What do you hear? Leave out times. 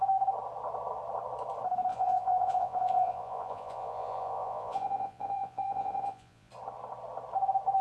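Morse code on the 40 m band from a Yaesu FT-1000MP transceiver: a single steady-pitched tone keyed on and off in dots and dashes. Some stretches sit in a narrow band of receiver hiss, and others are clean with no hiss. Computer keyboard clicks come in between.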